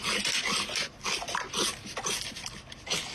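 Black Labrador snapping at a green bean held out to it, a quick run of short, sharp dog sounds.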